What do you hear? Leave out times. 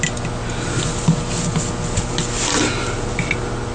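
Small screwdriver tightening the screws that hold the brass throttle valves to the throttle shaft of a Rochester 4GC carburetor, giving a few faint metal-on-metal clicks and scrapes.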